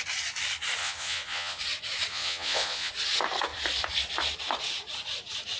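Rhythmic scratchy rubbing, several strokes a second, with a few short high squeaks about halfway through.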